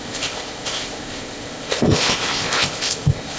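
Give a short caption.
Plastic bags stuffed with packing peanuts rustling and crinkling as they are lifted out of a cardboard box, with scattered sharp crackles and soft knocks at irregular intervals.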